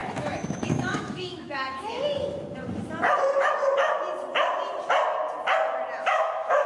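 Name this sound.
dog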